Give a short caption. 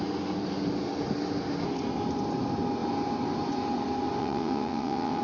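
Farm tractor's diesel engine running steadily under load while its rear rotary tiller churns mud and water in a flooded paddy field.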